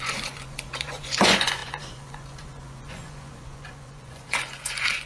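A cat pawing at a small cardboard box and tipping it on a wooden tabletop: light scraping and rustling of the cardboard, with one sharp knock about a second in and a few softer knocks near the end, over a faint steady low hum.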